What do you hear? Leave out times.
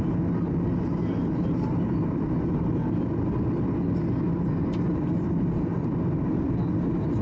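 Steady cabin noise of a Boeing 737-800 on approach, from its CFM56 jet engines and the airflow over the extended flaps, with a steady low hum running through it.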